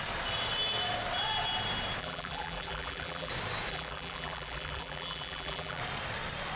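Steady hiss of rain and floodwater running across a road.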